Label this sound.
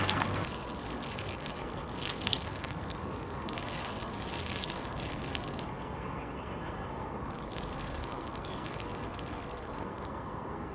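dripping water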